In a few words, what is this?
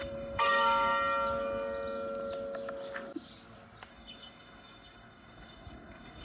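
bell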